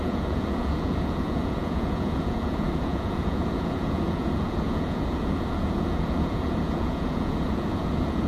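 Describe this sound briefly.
Car's cabin blower fan running at full speed, blowing air steadily out of the dashboard vent, with a faint steady whine above the airflow.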